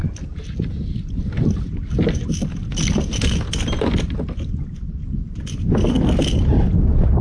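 Wind rumbling across the microphone, with water slapping against a kayak hull. Clusters of light, sharp clicks come about two and a half seconds in and again from about five and a half seconds in, when it all gets louder.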